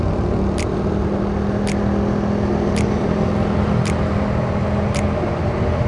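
A small motorcycle riding along a road: its engine runs steadily under wind and road noise. A light tick recurs about once a second.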